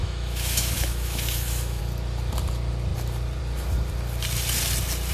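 Dry onion skins and wood-chip mulch rustling as harvested onions are spread out by hand, in two spells of about a second each, over a steady low rumble.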